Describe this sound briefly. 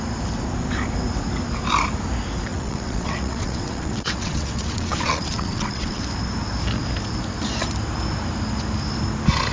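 American bully dogs, an adult and a puppy, play-fighting: scuffling with a few short yips and growls.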